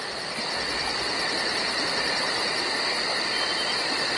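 Night-time insect chorus, like crickets: a fast, even chirping of about six or seven pulses a second over a steady high-pitched trill and faint hiss.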